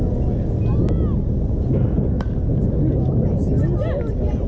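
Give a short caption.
Steady low rumble of wind buffeting an action camera's microphone.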